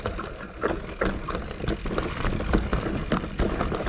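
Santa Cruz Heckler mountain bike riding down dry dirt singletrack: tyres rolling over the trail with a steady low rumble and frequent short knocks and rattles from the bike as it runs over the ground.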